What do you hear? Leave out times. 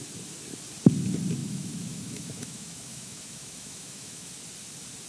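Steady hiss of background noise in a reverberant church.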